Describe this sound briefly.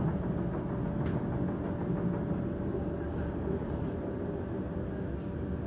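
Singapore MRT train heard from inside the carriage while running at speed: a steady rumble of wheels on rail with a faint steady whine.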